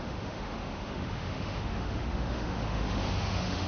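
Rainy city street: the steady hiss of rain and tyres on wet road over a low traffic rumble, growing louder near the end.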